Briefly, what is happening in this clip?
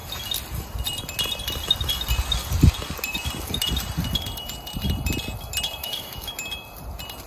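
A wind chime tinkling steadily with high, clear ringing notes, over wind rumbling on the microphone.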